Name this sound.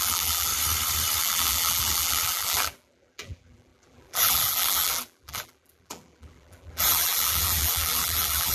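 electric ratchet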